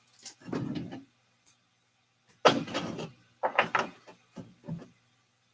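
Trading cards and packs being handled on a tabletop: a few separate knocks and rustles, the sharpest about halfway through.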